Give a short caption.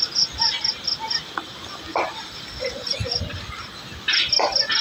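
Crickets chirping faintly in short runs of quick high pulses, with a few brief distant calls in the background.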